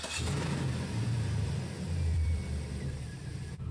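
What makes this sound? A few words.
truck engine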